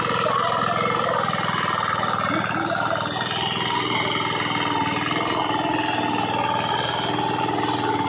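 Small single-cylinder engine of a walk-behind power weeder running steadily at idle, the tiller tines out of the soil and not under load.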